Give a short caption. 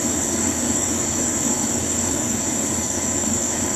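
Steady, high-pitched insect buzzing with no breaks, over a fainter low rumble.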